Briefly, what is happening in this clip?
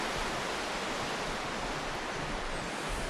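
A steady rushing noise with no distinct tones or knocks, slowly growing fainter.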